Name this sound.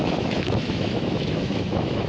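wind noise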